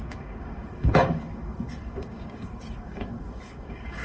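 A single dull knock about a second in, among faint clicks of handling.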